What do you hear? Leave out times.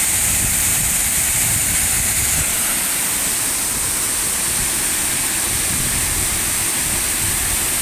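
Waterfall pouring into its plunge pool: a steady, loud rush of falling water.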